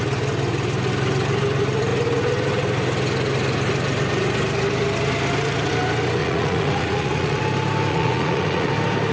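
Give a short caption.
John Deere 5405 tractor's three-cylinder diesel engine running under way, heard from the driver's seat.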